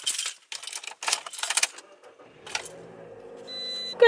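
A bunch of car keys jangling and clicking as the key goes into a Toyota's ignition, in quick metallic rattles over the first two to three seconds. A steady low hum sets in about two and a half seconds in, with a short high tone near the end.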